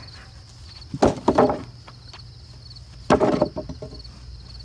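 Two heavy blows smash into a weathered wooden picnic table about two seconds apart, each a sharp crack followed by the boards clattering. Crickets chirp faintly and steadily in the background.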